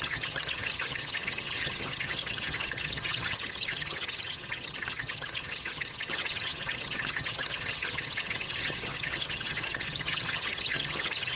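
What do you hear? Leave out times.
Hot oil sizzling steadily, with a dense, fast crackle, as battered pieces deep-fry in a pan.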